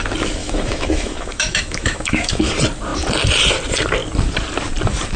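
Close-up eating sounds: a metal spoon clinking against a ceramic soup bowl and chewing, heard as scattered small clicks and smacks.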